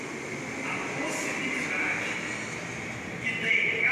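A man preaching in Portuguese through a handheld microphone and PA loudspeakers, his amplified voice indistinct, with a steady rumbling noise beneath it.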